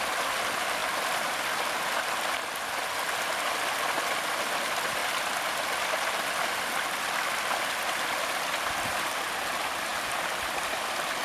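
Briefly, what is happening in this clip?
Hybrid magur catfish crowding and thrashing in shallow water as they feed, a steady hiss of splashing.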